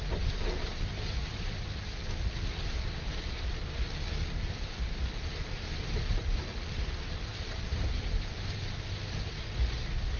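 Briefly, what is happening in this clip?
Heavy rain on a first-generation Toyota Alphard and its tyres hissing on the flooded road at highway speed, heard from inside the cabin as a steady wash of noise over a deep rumble.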